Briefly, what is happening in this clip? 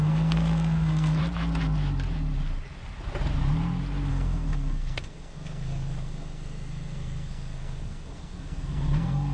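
A car engine running and revving up and down several times as a tyre rolls slowly over a whole watermelon and crushes it, with a few sharp cracks and squelches as the rind splits.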